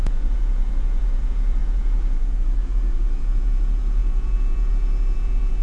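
Mercedes-Benz W204 C-Class engine idling, a steady low rumble heard from inside the cabin. A single sharp click comes shortly in, and a faint high tone joins in the second half.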